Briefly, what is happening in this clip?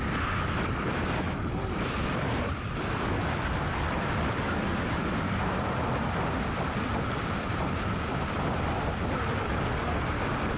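Racing kart engine running hard, heard from a camera mounted on the kart. The sound is loud and continuous, and it drops out briefly a few times, around the corners.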